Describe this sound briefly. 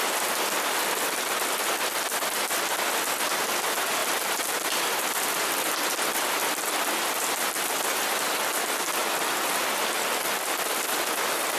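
Steady rain falling onto wet ground and shallow puddled water: a constant hiss with occasional sharper, close drop splats.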